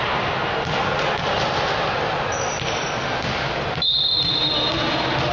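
Sports-hall ambience during a volleyball match: crowd chatter with a few scattered thumps of a ball on the hardwood floor and short high sneaker squeaks. A sharp knock about four seconds in is followed by a brief high tone lasting about a second.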